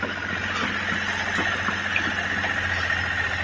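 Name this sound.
engine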